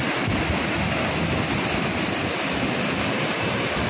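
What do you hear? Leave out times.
Steady rushing of a monsoon-flooded river in spate, with wind buffeting the microphone.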